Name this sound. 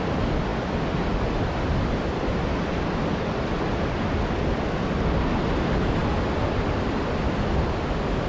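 rushing water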